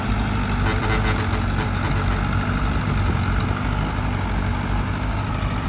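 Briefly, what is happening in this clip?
Heavy diesel engines of earthmoving machinery running steadily, with a few short sharp clicks or clanks.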